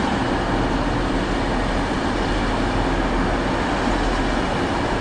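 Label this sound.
electric train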